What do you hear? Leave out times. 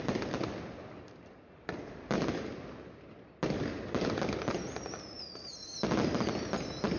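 Mascletà fireworks.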